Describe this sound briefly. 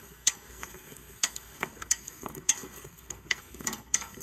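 Pork ribs, tofu, green beans and potato sizzling as they are stir-fried in a stainless steel pot.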